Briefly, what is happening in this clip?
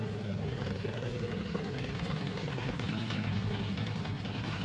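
Motorcycle engine running as the bike rolls slowly across gravel and up into an enclosed trailer, growing steadily louder as it comes closer.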